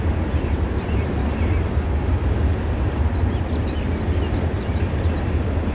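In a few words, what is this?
outdoor ambience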